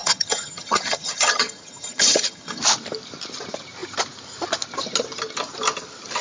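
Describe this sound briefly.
Metal clinks and knocks of hand tools working on a backhoe loader's bucket hydraulic cylinder rod and piston.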